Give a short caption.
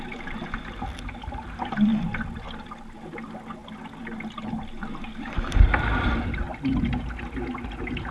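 Water lapping and splashing against the bow of a Rooster 8.1 sailing dinghy under way, in uneven surges.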